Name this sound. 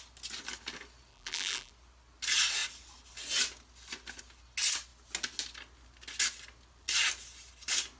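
knife cutting paper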